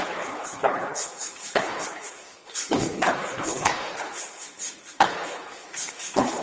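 Sledgehammer blows smashing concrete blocks, about one heavy strike a second, each with a short crumbling tail.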